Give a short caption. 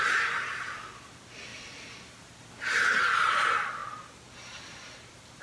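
A woman breathing audibly with effort during a Pilates mat exercise.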